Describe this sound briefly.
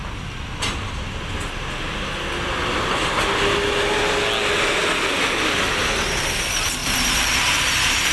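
Diesel engines of a Mercedes-Benz coach bus and a Hino 500 tanker truck driving off a ferry ramp onto steel deck plates, with a few sharp metallic clanks.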